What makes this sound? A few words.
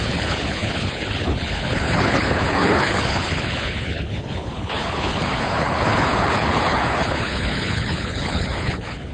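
car road noise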